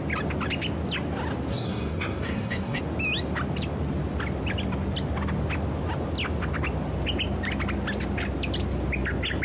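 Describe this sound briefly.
Stripe-throated bulbuls calling: a busy run of short, quick chirps that come in clusters, over the steady high drone of insects.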